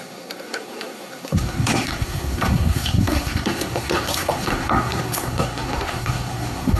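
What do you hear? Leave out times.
Cardboard speaker packaging being handled and opened: paperboard sliding, rustling and tapping, with scattered sharp clicks.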